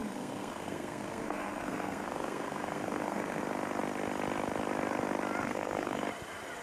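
Steady buzzing drone over the background noise of a cricket broadcast, with one sharp click about a second in; the drone cuts off suddenly near the end.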